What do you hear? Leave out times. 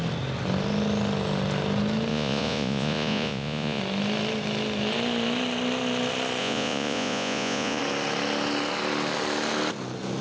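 Diesel Ford Super Duty pickup's engine at full throttle pulling a 40,000-pound weight sled.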